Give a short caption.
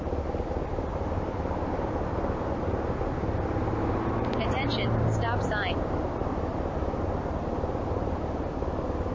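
BMW R1150RT-P police motorcycle's boxer-twin engine idling at a standstill. Two short bursts of a wavering voice come over it.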